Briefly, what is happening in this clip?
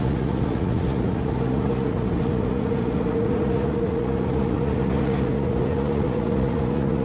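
Mercedes-Benz Citaro G articulated bus with its OM457 diesel and ZF Ecomat 6HP automatic gearbox running in the top gears (fifth and sixth): a steady engine drone with a gearbox whine rising slowly in pitch as the bus gathers speed.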